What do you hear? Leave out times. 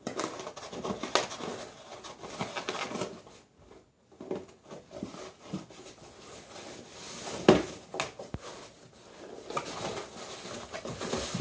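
A small cardboard box scraping and rustling as a Bracco Italiano puppy chews at it and pushes and drags it about, in irregular bursts of scratching with a few sharper knocks.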